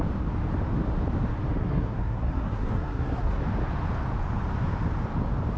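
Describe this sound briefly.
Steady road and tyre noise of a car driving in city traffic.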